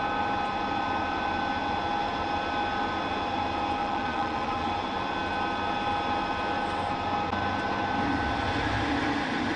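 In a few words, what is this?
lathe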